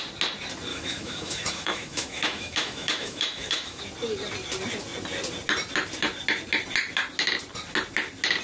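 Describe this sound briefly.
An angle grinder with a sanding disc grinding down a wooden knife handle, a continuous rasping whine that wavers in pitch.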